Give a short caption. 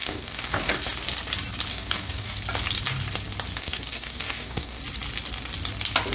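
Whole scored tinda (round gourds) sizzling in hot oil and ghee with cumin seeds in a stainless steel pan, with many small crackles, while a plastic slotted spatula stirs and turns them against the pan.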